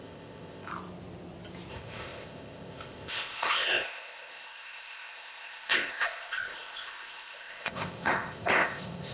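Glass coffee server and ceramic mug handled on a wooden counter: a few light clinks and knocks of glass on ceramic and wood, in three small clusters about three and a half, five and a half and eight and a half seconds in, over a low room hum.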